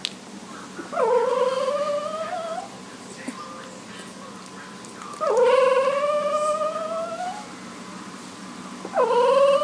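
Two-week-old wolf hybrid puppy whining: three long whines, about a second in, about five and a half seconds in and near the end, each dipping in pitch at the start and then slowly rising.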